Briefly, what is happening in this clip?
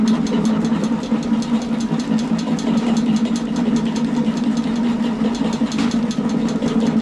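Electric drum-type drain cleaning machine running steadily, its motor humming with a fast, fine rattle as the spinning cable works through a clogged house trap in a sewer line.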